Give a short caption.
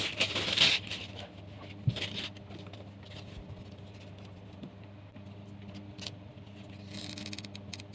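Bamboo skewers being handled on a tabletop: scattered light clicks and clatter.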